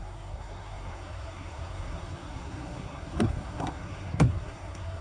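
Doors of a 2024 GMC Sierra 3500 pickup cab: two sharp clunks about a second apart, the second one loudest, with a smaller click between them, as the doors are shut and opened. A steady low rumble runs underneath.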